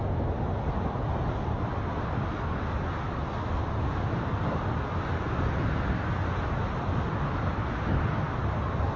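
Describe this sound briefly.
Mount Etna's lava fountain erupting during a paroxysm.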